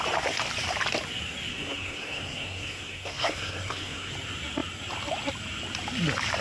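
Wading and sweeping an electrofishing pole through a wet rice paddy at night: scattered splashes, sloshes and grass rustles, over a steady high-pitched chorus of night creatures.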